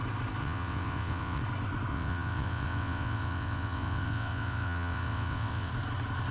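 Two-stroke snowmobile engine idling steadily.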